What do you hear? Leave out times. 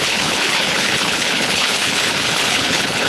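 Heavy rain pounding on a car's roof and windshield, heard from inside the cabin as a steady, loud hiss.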